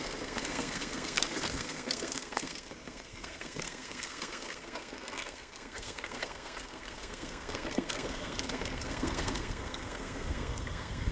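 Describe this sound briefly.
Orbea Alma hardtail mountain bike riding along a grassy dirt trail: steady tyre and trail noise with a low rumble, and scattered clicks and rattles from the bike going over bumps.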